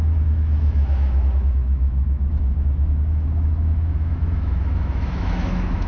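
Steady low engine and road rumble inside the cab of a moving Volkswagen Kombi, with a rushing noise swelling briefly about five seconds in.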